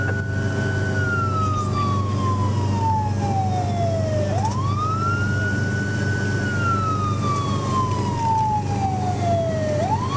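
Fire engine's siren heard from inside the cab, wailing in long cycles about every five and a half seconds: each one rises quickly, holds briefly at the top, then falls slowly. Under it runs the steady drone of the truck's engine.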